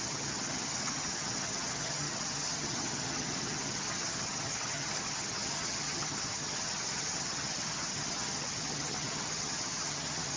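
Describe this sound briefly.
A steady, even hiss with no distinct events, strongest high up, holding at one level throughout.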